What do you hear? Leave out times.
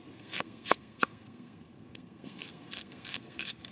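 Bushcraft knife cutting a raw onion on a small wooden board: an irregular string of crisp snicks and taps as the blade goes through the onion and meets the board, some spaced out and others in quick runs.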